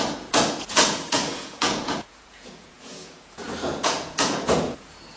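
A person's body shifting inside a clear plastic tube: a string of short rubbing and knocking sounds against the plastic, in two clusters with a pause of about a second between them.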